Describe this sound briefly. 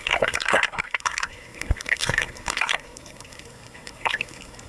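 Underwater sound picked up by a GoPro in its waterproof housing hung on a fishing leader: a steady muffled water hiss.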